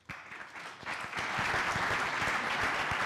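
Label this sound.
applause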